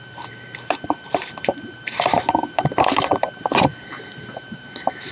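Handling noise from a plastic Lego model: a scattered run of soft clicks and taps at irregular times, with faint rustling between them.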